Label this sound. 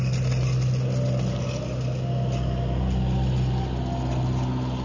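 truck engine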